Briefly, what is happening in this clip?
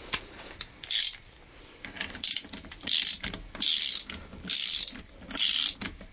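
Fitting and tightening a large steel bolt with a brass washer: a few metal clinks and knocks as it goes in.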